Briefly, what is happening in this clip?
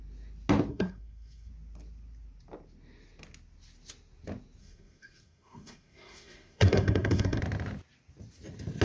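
A cordless driver spinning out screws from a Haldex tractor protection valve body in two short runs, among clicks and knocks of small metal parts handled on a steel workbench.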